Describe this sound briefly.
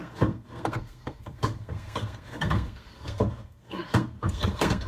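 Irregular knocks, clunks and scraping of metal as a Citroen C1 gearbox is manhandled up into place under the car during refitting after a clutch change, with a few sharp louder strikes.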